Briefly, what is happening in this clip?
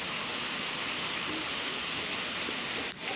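Steady outdoor background noise, an even hiss.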